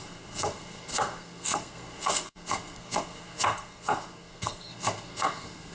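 Large kitchen knife chopping shredded cabbage on a wooden cutting board, about two knocks of the blade on the board each second. The chopping stops about five seconds in.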